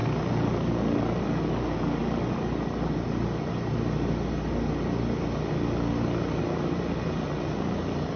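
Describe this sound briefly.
Air ambulance helicopter flying low.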